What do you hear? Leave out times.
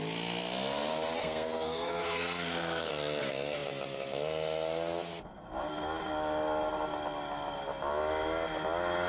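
WSK 125 motorcycle's single-cylinder two-stroke engine being ridden hard, its pitch rising and falling over and over as the throttle is opened and closed and gears change.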